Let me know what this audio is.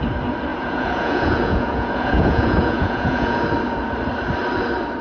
Soundscapes > Urban
ratikka9 copy
traffic, tram, vehicle